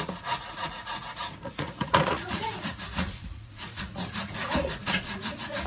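Sweet potato being grated by hand on a grater: rapid, repeated rasping strokes.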